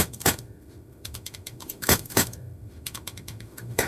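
Brass padlock being handled, giving sharp metallic clicks: two pairs of clicks, one near the start and one about halfway through, with lighter ticks in between.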